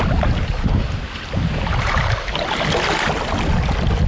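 River water sloshing and splashing around a wader's hands and legs, with wind noise on the microphone; a louder stretch of splashing about two to three seconds in.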